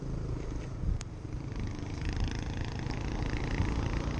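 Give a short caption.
Motorcycle engine running steadily while under way, mixed with wind and road noise on the camera microphone.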